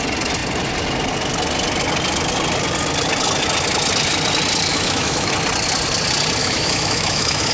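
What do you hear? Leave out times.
British Rail Class 31 diesel locomotive's English Electric V12 engine running steadily as the train moves off and gathers speed.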